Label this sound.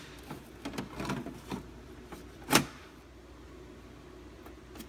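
faucet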